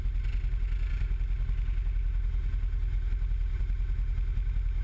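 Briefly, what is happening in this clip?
Can-Am Renegade ATV engine idling steadily.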